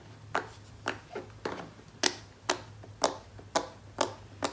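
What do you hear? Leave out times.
Round rainbow silicone pop-it fidget toy having its bubbles pressed in one after another by a finger.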